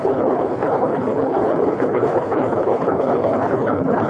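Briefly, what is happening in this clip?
Steam tram train rolling along the track.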